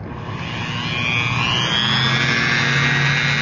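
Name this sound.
rotary tool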